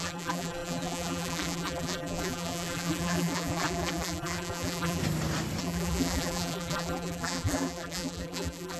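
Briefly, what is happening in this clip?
Chicken pieces sizzling in hot oil in a steel karahi, with a metal spatula clinking and scraping against the pan again and again as they are stirred.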